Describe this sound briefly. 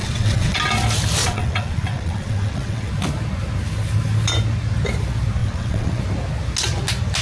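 Scattered clinks and light knocks of glass tea cups, dishes and plastic containers being handled and set down, over a steady low rumble.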